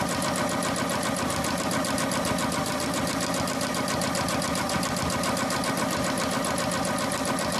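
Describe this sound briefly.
Janome 6500 sewing machine stitching at a steady speed without stopping, free-motion quilting with the feed dogs dropped while the fabric is guided by hand.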